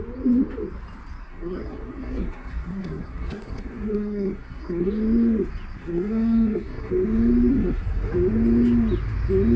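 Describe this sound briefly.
Racing pigeons cooing.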